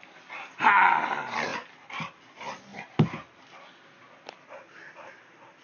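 Bulldog growling in play: one loud growl about a second in, then a few shorter growls and grunts that die away after about four seconds.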